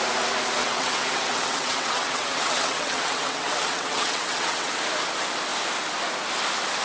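Single-engine floatplane's engine and propeller droning overhead, fading as the plane flies off, under a steady rushing noise.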